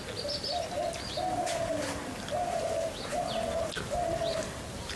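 A dove cooing: a run of about five even, repeated notes, with small birds chirping faintly higher up and a single sharp click about four seconds in.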